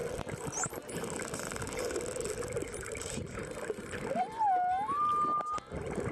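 Underwater noise: a steady rushing rumble, with a few short sliding whistle-like tones about halfway through and again near the end.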